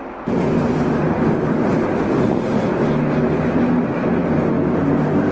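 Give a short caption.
Shin-Keisei car 252, an old nose-suspended (tsurikake) motor electric train, running.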